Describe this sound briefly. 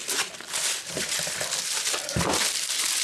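Bubble wrap and plastic packing crinkling and rustling as a hand rummages through a cardboard box.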